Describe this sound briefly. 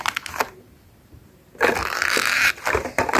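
Plastic blister pack of a Hot Wheels car being pried and torn off its cardboard backing card. The crinkling and tearing comes in two bouts.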